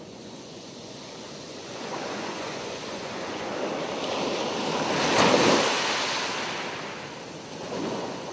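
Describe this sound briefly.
Sea waves surging and washing on a shore, swelling and falling back.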